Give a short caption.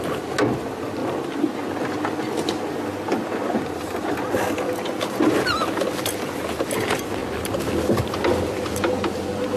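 Safari vehicle's engine running as it drives slowly along a rough dirt track, with scattered knocks and rattles from the body over the bumps.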